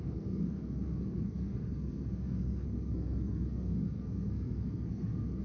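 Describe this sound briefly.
Steady low roar inside the cabin of an Embraer ERJ-190 airliner in flight: the noise of its GE CF34 turbofan engines and the airflow, with a faint steady high whine.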